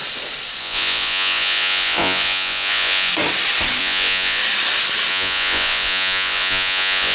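Ground deer meat sizzling as it fries with onions in a hot cast-iron skillet. The sizzle gets louder about a second in, as the meat goes into the pan. There are two sharp clacks of a utensil against the skillet as the meat is broken up.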